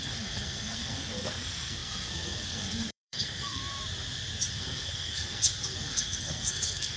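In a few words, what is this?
insects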